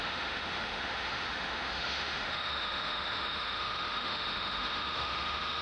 Pedestrian crossing, Szczecin, Poland - Pedestrian crossing, Szczecn, Poland
A pedestrian crossing.
22 September 2010, 18:16